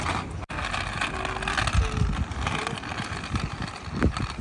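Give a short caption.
Small wheels of a child's three-wheeled kick scooter rolling over rough tarmac, an uneven low rumble with outdoor noise around it.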